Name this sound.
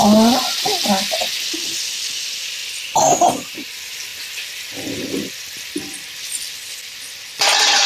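sizzling oil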